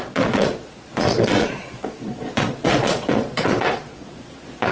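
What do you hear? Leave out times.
Steel rackmount UPS chassis being slid into rack rails.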